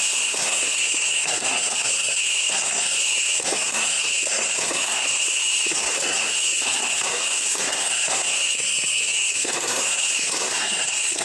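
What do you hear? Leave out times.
Consumer category F2 firework cakes firing a rapid, continuous stream of shots and crackling.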